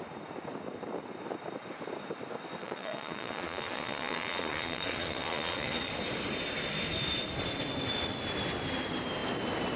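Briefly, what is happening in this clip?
Boeing KC-135 Stratotanker's four jet engines at take-off power as it climbs out and passes overhead.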